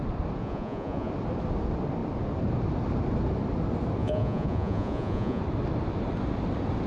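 Steady rushing noise of wind and river water. A single sharp click with a short ring about halfway through.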